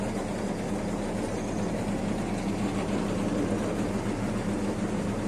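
Bulk feed truck's engine running steadily, a constant low hum with no change in speed.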